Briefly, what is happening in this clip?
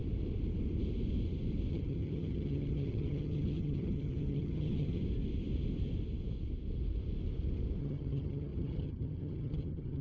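Steady wind buffeting the microphone of a camera on a bicycle riding at speed, with a fainter steady hiss above it.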